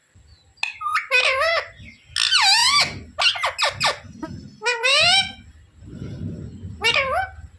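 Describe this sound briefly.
Ringneck parakeet calling: first a rising whistle that levels off.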